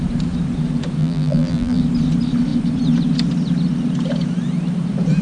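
Birds chirping, with many short high chirps and a few quick sliding whistles, over a steady low hum. A few faint light clicks come through.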